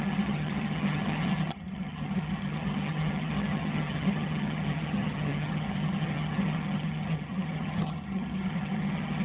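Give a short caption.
Wind and road noise picked up by a camera mounted on a road bike's handlebars while it rides at racing speed.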